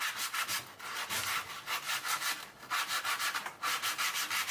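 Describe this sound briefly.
Sandpaper rubbed by hand over the curved end of a stained timber board.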